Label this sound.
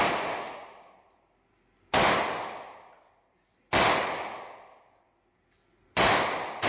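pistol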